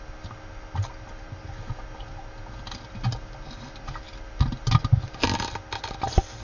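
Underwater recording through a homemade camera housing: irregular clicks and knocks over a low rumble of moving water, as the housing is handled and brushes through submerged branches. A cluster of louder knocks and rustles comes about four and a half to six and a half seconds in.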